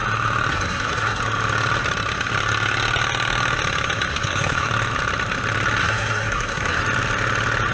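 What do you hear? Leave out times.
Racing lawn tractor's Briggs & Stratton V-twin engine running hard, heard from on board.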